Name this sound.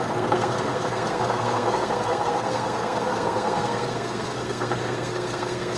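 drill press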